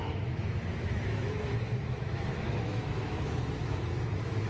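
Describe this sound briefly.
A pack of IMCA Modified dirt-track race cars with V8 engines running hard around the oval: a loud, continuous engine sound whose pitch wavers up and down as the cars come through the turns.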